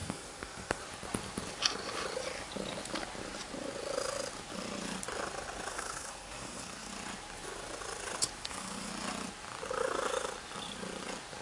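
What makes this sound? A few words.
cat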